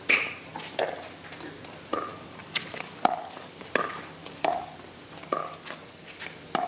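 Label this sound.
pickleball paddle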